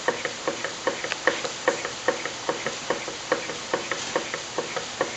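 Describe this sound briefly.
Small model hot air engine running, its mechanism making a steady, rapid, even ticking knock.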